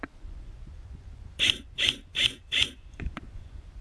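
Airsoft rifle fired four times in quick succession, about two and a half shots a second, with a few light clicks before and after.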